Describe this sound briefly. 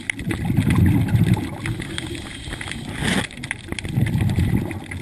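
Scuba diver's regulator breathing underwater.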